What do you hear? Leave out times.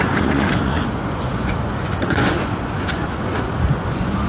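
Mountain bike tyres rolling on rough asphalt, broken by about five sharp clattering knocks as the bike lands from hops and drops to the pavement during failed barspin attempts.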